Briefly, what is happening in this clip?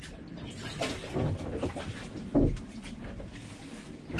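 A person climbing down a small sailboat's companionway ladder into the cabin in foul-weather gear: a run of knocks and thumps from feet and hands on the steps and hatch.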